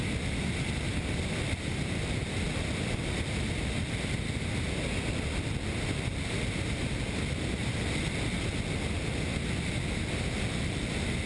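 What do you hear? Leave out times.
Steady, loud rush of airflow over a wing-mounted camera on a Van's RV-8A light aircraft in flight.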